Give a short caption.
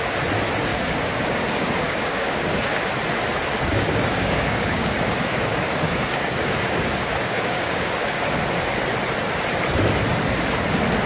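Steady heavy rain, a dense, even hiss of drops on water and ground.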